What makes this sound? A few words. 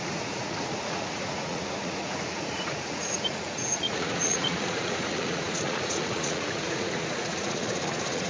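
river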